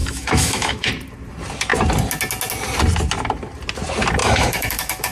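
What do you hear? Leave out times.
Ratchet working a stubborn bolt loose on a car's front brake caliper: bursts of rapid clicking, metal-on-metal knocks.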